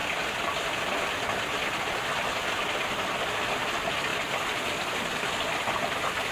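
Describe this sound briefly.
Small stream flowing, a steady, even rush of water.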